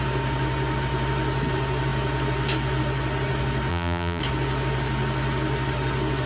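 Steady electrical hum with an even hiss over it, and two light clicks about two and a half and four seconds in as the metal seat mechanism of a gaming chair is handled.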